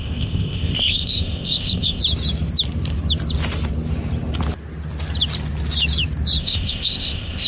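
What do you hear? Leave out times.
A group of chicks peeping: clusters of rapid, high, short cheeps over a steady low hum.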